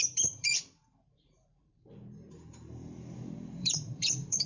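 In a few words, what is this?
lovebird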